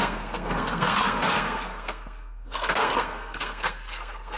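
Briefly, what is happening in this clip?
Steel PDR rods and hand tools rattling and clinking against each other and the metal tool cart as they are rummaged through.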